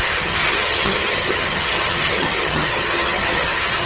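Mutton and masala frying in oil in a pot, a steady sizzle, with a couple of faint knocks near the middle.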